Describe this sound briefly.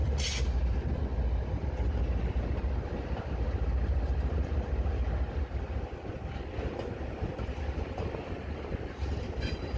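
CN diesel freight train passing close by.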